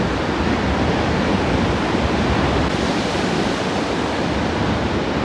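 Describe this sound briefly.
Ocean surf: a steady rush of waves, with a louder hissing surge each time a wave breaks, four or so times.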